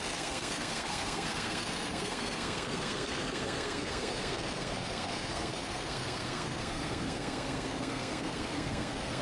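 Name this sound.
waterfall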